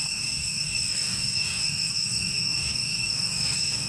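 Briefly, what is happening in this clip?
Steady insect chorus: one unbroken high ringing tone with overtones, over a low rumble.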